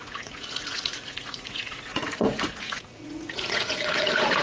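Hot blanching water draining from a tipped stainless-steel bowl into a steel sink, splashing down over the drain from about three seconds in. Before it there are faint clinks and one sharp knock of metal or chopsticks against the bowl.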